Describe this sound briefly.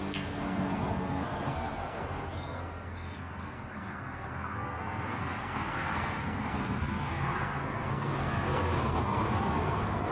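Road traffic going by on a highway.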